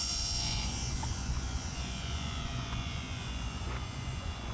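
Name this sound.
RC airplane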